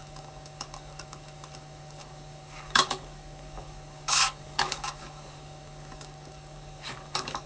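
A few faint light clicks and taps of a small black plastic 18650 battery holder being handled and set down on a cutting mat, the clearest about three seconds in and another just after four seconds, over a faint steady low hum.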